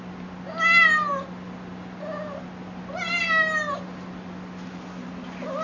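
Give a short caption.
Six-month-old kitten meowing to be let outside.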